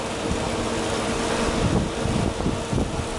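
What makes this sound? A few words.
travel lift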